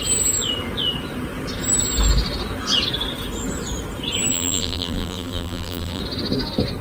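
Songbirds singing faintly in the background: repeated short chirps and warbled phrases. A dull thump about two seconds in, and a short tap near the end.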